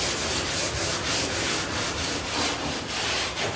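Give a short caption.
Hand sanding of a wall.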